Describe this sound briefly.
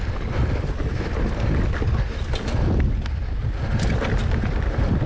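Heavy wind buffeting the microphone: a loud, gusty rumble that stays strong throughout, with no speech.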